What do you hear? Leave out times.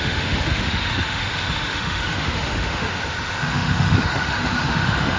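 Isuzu TFR pickup with a swapped-in 1.9-litre engine, running.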